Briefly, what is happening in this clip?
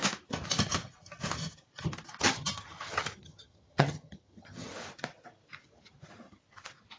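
Irregular clicks, knocks and rustling from hands handling a small amplifier box and loose speaker drivers on a table, and plugging speaker wires into the amplifier's terminals.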